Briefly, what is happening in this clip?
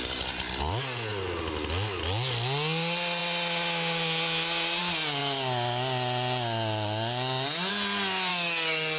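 Stihl chainsaw idling.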